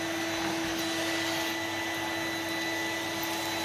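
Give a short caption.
A few faint clicks.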